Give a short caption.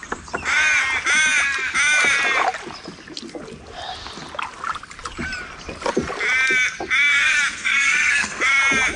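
Crows cawing in three bouts of repeated, drawn-out arching caws, over the soft splash and drip of kayak paddle strokes.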